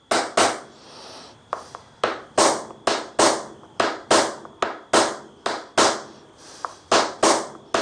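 A small hammer tapping a homemade pattern punch, a slotted screw set in the end of a stick of timber, into a wooden board to stamp a texture. It goes as sharp, even taps, about two to three a second, with a short pause about half a second in.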